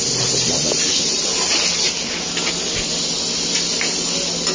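Steady hiss over a low hum, with the hiss dropping sharply about two seconds in, and a few faint light clicks as a rubber stabilizer bushing and its metal bracket are handled and pressed into place.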